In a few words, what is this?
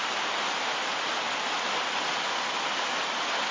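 water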